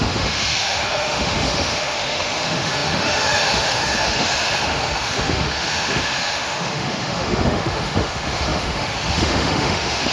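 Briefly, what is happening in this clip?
Jet engines of a Peach Airbus A320-family airliner running at low taxi power as it taxis past: a steady engine whine over a dense rushing hiss.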